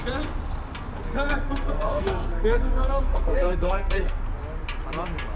rain gutter, tyrševa - water drops, passers-by
Maribor, Slovenia